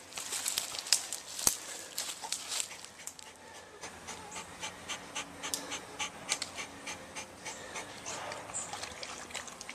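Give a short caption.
A dog panting in a quick, steady rhythm as it swims, with water sloshing around it.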